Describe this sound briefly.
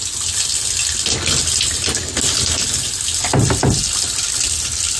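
Water running from a handheld shower head, spraying steadily onto a cat's fur and the bathtub floor.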